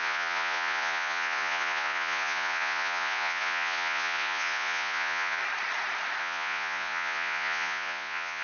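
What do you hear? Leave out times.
A congregation applauding.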